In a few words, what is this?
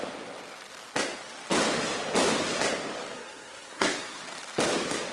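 firework barrage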